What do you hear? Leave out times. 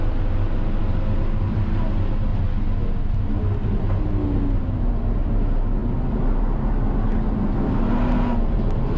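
Car engine lapping a race track, its pitch sinking as it slows and climbing again as it accelerates.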